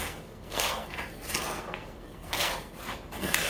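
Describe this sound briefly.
Large metal spoon tossing frozen wild blueberries with sugar in a large bowl.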